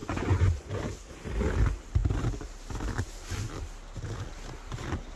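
Wind gusting against the microphone, a low, uneven rumble that swells and drops every half second or so.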